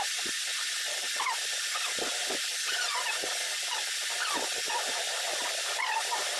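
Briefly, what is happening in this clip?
Short, high, squeaky cries from an animal in small clusters.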